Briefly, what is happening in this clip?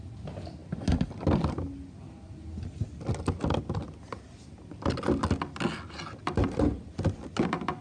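Hands handling Funko Pop vinyl figures, their cardboard window boxes and clear plastic protectors: irregular knocks, taps and rustling.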